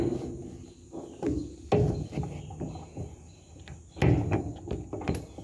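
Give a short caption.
Metal clunks and scrapes from a Krone KR 125 round baler's PTO driveshaft as its yoke is worked onto the tractor's PTO stub.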